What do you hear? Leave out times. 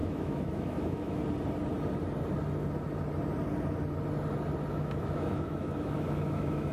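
Cabin noise of a LET L-410 Turbolet in cruise: its twin Walter M601E turboprops and propellers drone steadily, with a strong low hum.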